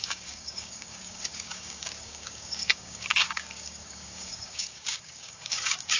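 Dry corn husks crackling and rustling as small cobs are handled and peeled by hand: scattered soft crackles, with a few louder ones about three seconds in and near the end.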